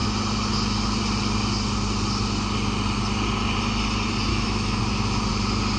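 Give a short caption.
CAT D7R crawler dozer's diesel engine running steadily while the dozer pushes a blade-load of soil, growing gradually louder as it comes closer.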